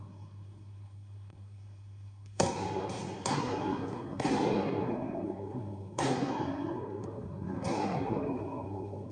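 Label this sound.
tennis ball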